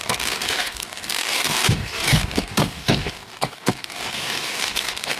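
Plastic bag of ice cubes crinkling as the ice is shaken out into a plastic jug. Several sharp knocks come in the middle as cubes drop into the jug.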